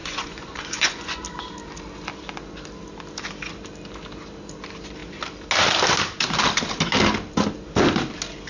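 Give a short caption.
Plastic toy guns being handled and knocked against each other and the box, clicking and clattering.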